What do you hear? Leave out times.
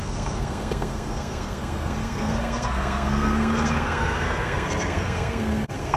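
Steady low rumble of distant road traffic.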